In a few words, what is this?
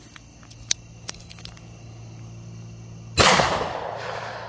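gunshot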